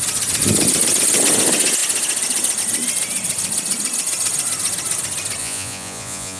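Small electric RC ornithopter flapping overhead: its brushless motor and gear drive make a high, rapidly pulsing whir that swells about a second or two in and fades as it flies off. Strong wind buffets the microphone, gusting loudest about half a second in.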